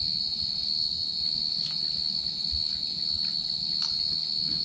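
Steady, high-pitched trilling of insects that runs without a break, with a couple of faint clicks in the middle.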